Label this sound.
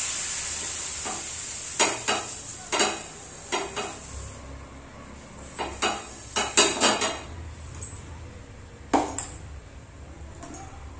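water sizzling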